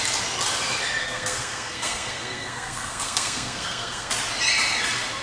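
Busy badminton hall ambience: scattered sharp racket-on-shuttlecock hits from surrounding courts and background chatter of voices, with several short high sneaker squeaks on the court floor in the second half, all reverberating in the large hall.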